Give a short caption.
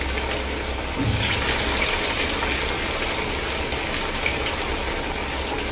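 Chana dal vadas deep-frying in very hot oil in a kadai: a steady sizzle with scattered light crackles.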